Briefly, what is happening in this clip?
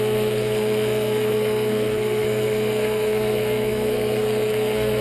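Powered parachute's engine and propeller running steadily through the takeoff and climb, a loud, even note that holds without a break.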